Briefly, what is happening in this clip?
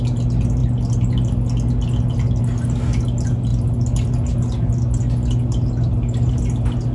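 Saltwater aquarium's circulating water trickling and dripping in many small, irregular drops, over a steady low hum.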